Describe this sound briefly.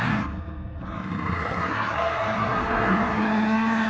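Lifted mud-bogging truck's engine revving hard under load as it pushes through deep mud.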